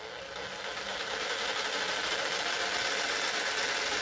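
Handheld electric jigsaw running free, not cutting, its motor and blade mechanism speeding up over the first second or so and then running steadily.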